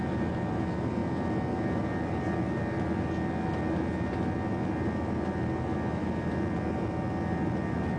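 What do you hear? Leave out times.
Airliner's jet engines heard from inside the passenger cabin during the climb after takeoff: a loud, steady rushing drone with constant humming tones.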